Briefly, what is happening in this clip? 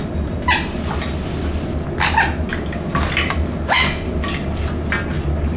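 Conures giving many short, sharp squawking calls, scattered irregularly.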